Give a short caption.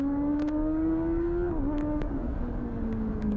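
Kawasaki ZX-10R inline-four engine accelerating hard.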